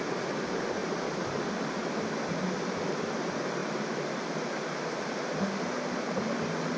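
Steady rushing of a small waterfall cascading down rock steps into a shallow pool.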